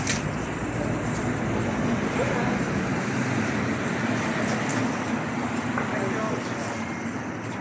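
City street ambience: a steady wash of traffic noise with indistinct voices of people nearby.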